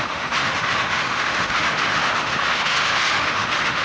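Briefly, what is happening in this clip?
Passenger train running at speed, heard from an open coach window: a steady, loud rush of wheels on the rails mixed with passing air.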